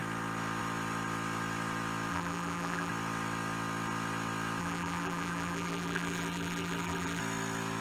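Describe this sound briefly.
Yong Heng water-cooled high-pressure air compressor running steadily as it fills an air gun.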